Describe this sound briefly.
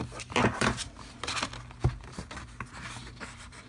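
Sheets of white cardstock and patterned paper being handled and slid over a craft mat: irregular rustling and crackling of paper.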